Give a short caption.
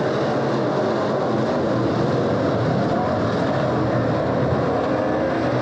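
A pack of B-Modified dirt-track race cars racing, several V8 engines running at once in a loud, continuous layered drone that wavers up and down in pitch as the cars lap the track.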